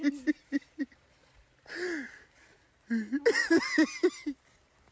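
People laughing hard in rapid, repeated ha-ha pulses that trail off about a second in; one drawn-out voice sound around the middle, then another run of laughter about three seconds in.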